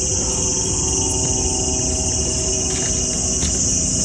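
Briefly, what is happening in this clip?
Steady, high-pitched insect chorus, with a few faint clicks scattered through it.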